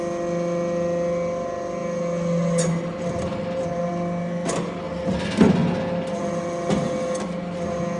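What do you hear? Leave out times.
Hydraulic aluminum-chip briquetting press running: the steady hum of its hydraulic power unit, with a lower drone that comes and goes as the press cycles. Several sharp metallic clanks sound from the press.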